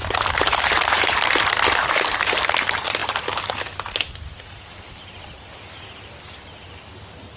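A small crowd applauding for about five seconds, then the clapping stops and it goes nearly quiet, with faint bird chirps.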